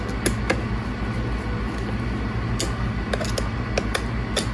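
Small hex driver working the screws of an aluminum beadlock ring on an RC crawler wheel, tightened a little at a time: scattered sharp clicks at uneven spacing, over a low steady hum.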